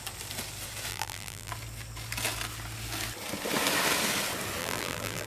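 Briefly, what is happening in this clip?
Dry cement mix poured from a metal bucket into a plastic basin with a rushing scrape.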